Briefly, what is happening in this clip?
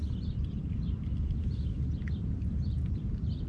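Open-water ambience from a kayak: a steady low rumble, with faint, scattered high chirps of distant birds.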